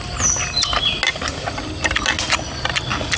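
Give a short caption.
Eating sounds: scattered sharp clicks of chopsticks and a plastic spoon against a plate.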